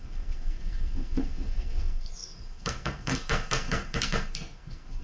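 A stiff old paintbrush scrubbing back and forth in a hard watercolour pan and mixing palette to work up a dark colour. A run of quick scratchy strokes, about five a second, comes in the middle.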